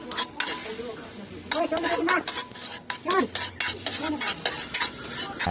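Pieces of meat sizzling as they fry in a metal wok on a gas stove, while a metal spatula stirs them, clicking and scraping against the pan many times.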